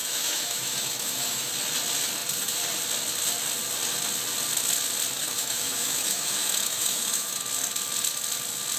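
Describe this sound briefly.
Metal lathe running under power while a 3/4-16 tap in the tailstock chuck cuts threads into a steel bearing cap.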